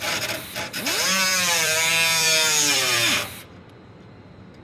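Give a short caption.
A hand-held cut-off tool's thin abrasive disc whining at high speed, its pitch sagging and wavering as it cuts. It runs in bursts: one long run, a string of short blips, another run that ends in a falling spin-down.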